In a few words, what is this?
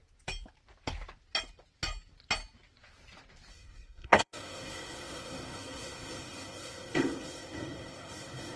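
trowel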